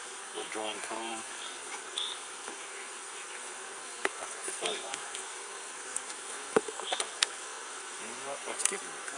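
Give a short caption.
Honey bees buzzing in a steady hum over an open hive. Scattered sharp wooden clicks and knocks come through it as the hive frames are handled.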